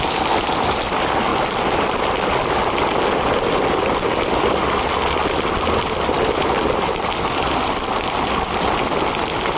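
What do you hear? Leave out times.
Garden fountain jets showering spray down onto a lotus pool: a steady, even rush of falling water.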